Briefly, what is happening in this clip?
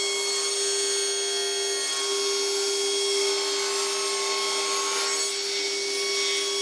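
Sliding table saw ripping through a rough board, cutting off its bark edge: a steady blade whine over the noise of the cut, with no change in pitch or level.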